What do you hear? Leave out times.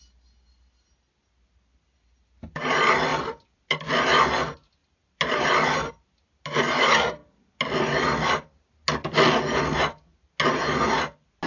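Hand file rasping across the rusty, pitted steel of a bolt cutter's handle and jaw arm.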